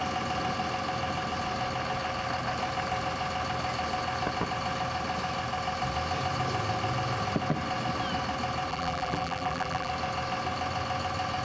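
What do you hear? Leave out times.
A steady mechanical hum made of several fixed tones.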